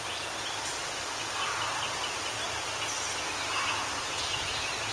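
Steady outdoor background noise, with faint high chirps scattered through it.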